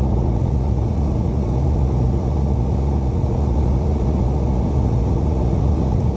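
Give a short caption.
Piper Arrow's four-cylinder Lycoming engine and propeller running steadily in flight, a constant drone during a low approach over a runway.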